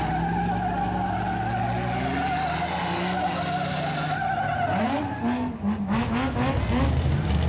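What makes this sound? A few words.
truck engine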